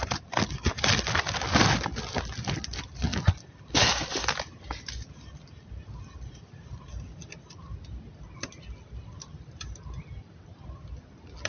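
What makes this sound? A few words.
cloth sack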